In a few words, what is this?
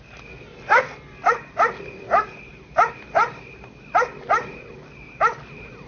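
dog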